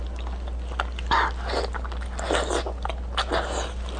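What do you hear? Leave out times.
Close-miked chewing and biting of soft, fatty braised pork belly.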